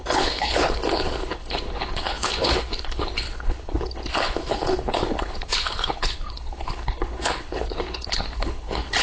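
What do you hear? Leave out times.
Close-miked eating: a person chewing and sucking on pieces of stewed chicken from a soup, with many quick, irregular wet smacks and clicks of the mouth.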